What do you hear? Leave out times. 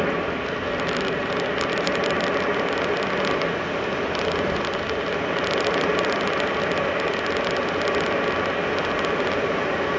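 Car driving at a steady speed: engine and tyre noise heard from inside the cabin, even throughout.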